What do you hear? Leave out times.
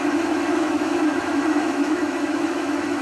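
Small metal lathe running steadily while a grooving tool cuts a set-screw groove into a spinning steel shaft.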